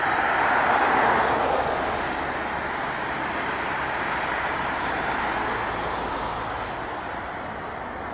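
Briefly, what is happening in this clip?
Twin jet engines of an Airbus A350 at takeoff thrust as it rolls, lifts off and climbs away.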